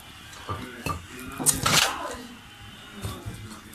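A serving spoon clinking and scraping against a pot and plates as mashed potatoes are dished out: a few faint clinks, the loudest scrape about two seconds in.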